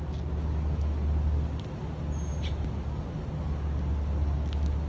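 Steady low rumble of city traffic, with a few faint, short high clicks and chirps scattered over it.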